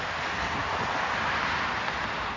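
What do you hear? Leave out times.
Road traffic noise.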